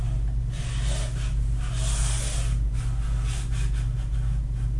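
Steady low electrical hum on the recording, with a few soft breathy noises near the microphone.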